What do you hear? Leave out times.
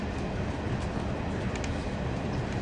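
Train running along the line, heard from inside its cab: a steady low rumble with the wheels clicking over rail joints.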